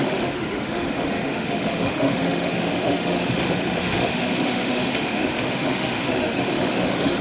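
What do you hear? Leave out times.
Car driving on an asphalt road, heard from inside the cabin: steady engine and tyre road noise, with a few brief clicks or knocks.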